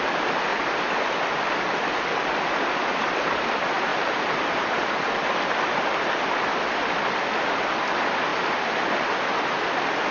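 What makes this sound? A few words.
stream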